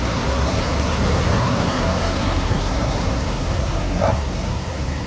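Land Rover Defender 90 wading through a flooded ford: water rushes and splashes around its wheels over a low, steady engine hum. A single short, sharp sound stands out about four seconds in.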